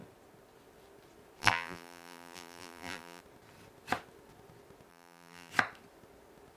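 Kitchen knife cutting through a peeled tomato and striking a wooden cutting board: four sharp knocks about a second and a half apart, with a few fainter ticks between them.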